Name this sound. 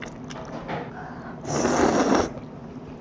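slurping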